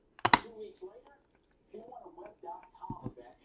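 Sharp knocks and clicks from cardboard card boxes and holders being handled and set down on an aluminium briefcase: one loud knock about half a second in, then a few lighter clicks near the end. Faint voices can be heard in the background.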